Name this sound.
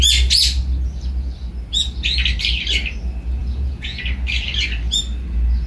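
songbird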